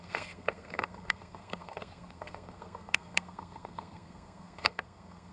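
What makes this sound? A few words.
clicks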